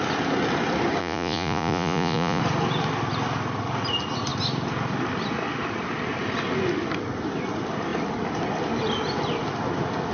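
Steady outdoor background noise, with a few faint, short, high chirps about three and a half seconds in and again near the end.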